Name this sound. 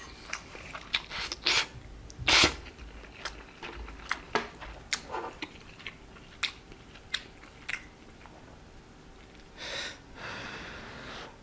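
slurping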